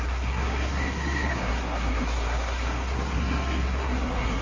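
Heavy diesel machinery engines running steadily under load, a deep drone with a faint high whine coming and going above it and a short hiss about two seconds in.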